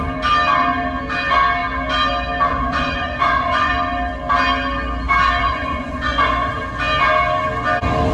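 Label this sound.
church bell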